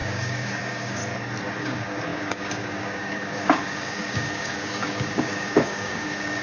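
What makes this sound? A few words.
power tool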